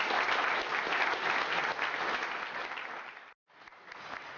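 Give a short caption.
Banquet audience applauding, a dense, steady clapping.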